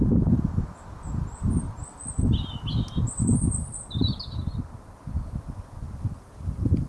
Pairc Nan Craobh, Isle of Skye, Regno Unito - Wind and Birds in Skye.
Quiet morning in the Isle of Skye. The birds chirp in funny ways, the wins blows slower than the storm of the day before. Rec with Tascam DR-05.